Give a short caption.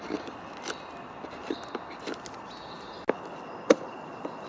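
Carving gouge cutting fresh green birch wood by hand, a series of irregular sharp clicks and snaps as each stroke slices off a chip.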